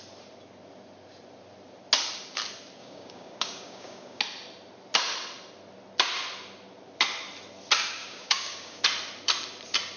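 A large knife being struck again and again to drive it through a giant bluefin tuna's tail section. About a dozen sharp knocks with a brief ring each begin about one and a half seconds in, at uneven spacing of roughly half a second to a second.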